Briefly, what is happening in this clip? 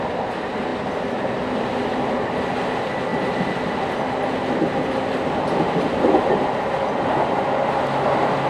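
Cabin sound of a JR East 701 series electric train running, its GTO-thyristor VVVF inverter and traction motors giving steady humming tones over wheel and rail noise.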